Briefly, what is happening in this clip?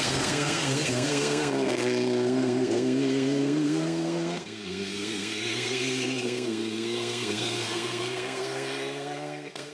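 Ford Fiesta R5 rally car's turbocharged 1.6-litre four-cylinder engine driven hard through corners, its revs falling and climbing again and again as it brakes, shifts down and accelerates away. It is heard in several short passes that cut one into the next.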